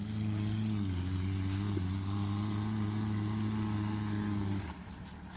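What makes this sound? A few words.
jeep engine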